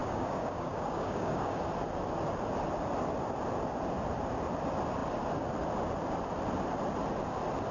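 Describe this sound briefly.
Steady roar of a rough, stormy sea breaking along a seawall, mixed with wind.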